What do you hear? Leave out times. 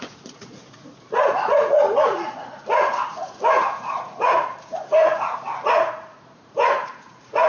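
Dogs barking repeatedly.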